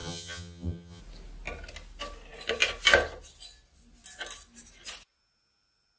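Metal-on-glass clinks and light knocks as a rusty cleaver and a metal plate hanging on wires are lowered into a glass jar of liquid and handled, with small scraping handling noises between. About five seconds in, these stop abruptly, leaving only a faint steady high-pitched whine.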